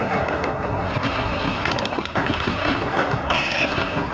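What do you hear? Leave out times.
Crunching and rustling of dry leaves and twigs underfoot, with scattered clicks from gear and movement.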